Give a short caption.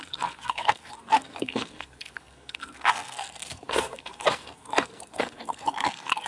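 Close-miked chewing of raw palm weevil larvae (coconut worms) soaked in fish sauce: a dense, irregular run of wet mouth clicks.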